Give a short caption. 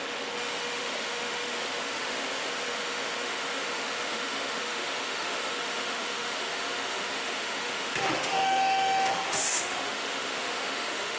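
1994 Mazak SQT-10M CNC turning center running under power: a steady hum with several held tones.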